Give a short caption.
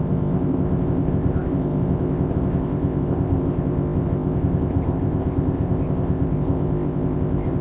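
Steady cabin noise inside a Boeing 737-700 in flight: the CFM56-7B turbofans and rushing airflow, a low, even roar with no change.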